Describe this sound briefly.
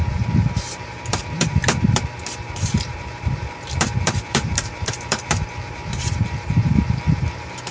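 Eating noises: a metal fork clinking and scraping against a metal tray of pancit noodles in two runs of sharp clicks, with soft chewing sounds between.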